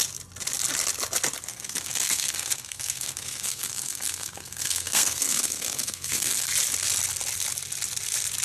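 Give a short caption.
Thin plastic shrink-wrap being torn and peeled off a Blu-ray case and crumpled in the hands.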